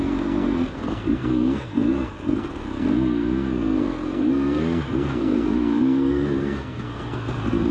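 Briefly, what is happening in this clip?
KTM 300 XC-W's single-cylinder two-stroke engine under way on a rough trail, the throttle constantly opened and closed so the pitch keeps rising and falling.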